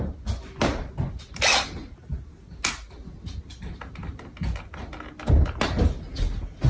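A few light, sharp taps and clicks, scattered irregularly and a second or so apart, in a small room.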